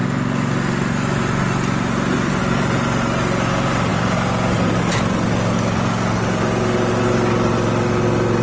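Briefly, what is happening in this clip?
Kubota G2000 lawn and garden tractor's 20 hp V-twin gas engine running steadily as the tractor is driven.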